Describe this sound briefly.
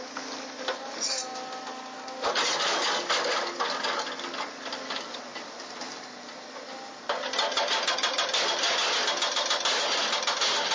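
Excavator-mounted hydraulic breaker hammering rapidly into a rock face, breaking stone.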